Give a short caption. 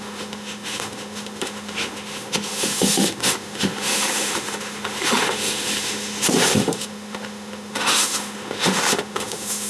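LP booklet pages being turned and a cardboard gatefold sleeve and paper record sleeve handled: irregular paper rustles and light knocks.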